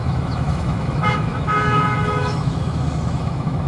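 Bangladesh Railway diesel locomotive sounding its horn twice, a short toot and then a longer blast of almost a second, over the steady low rumble of its engine as it approaches.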